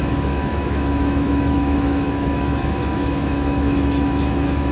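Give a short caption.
Airbus A321 cabin noise in flight.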